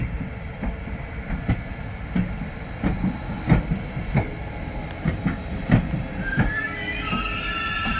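ÖBB Siemens Taurus electric locomotive rolling slowly over station pointwork, its wheels knocking irregularly over rail joints and points. About two-thirds of the way through, the wheels start squealing in several high, wavering tones on the curve.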